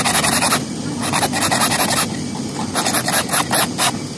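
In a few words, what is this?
hand file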